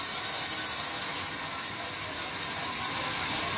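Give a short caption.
Large sawmill band saw running steadily, with a loud high hiss while its blade rips lengthwise through a mahogany log.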